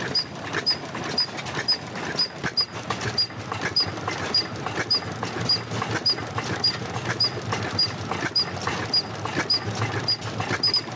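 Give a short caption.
Old stationary engine running.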